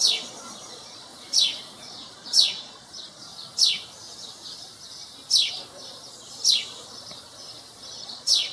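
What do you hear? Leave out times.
A young sparrow calling.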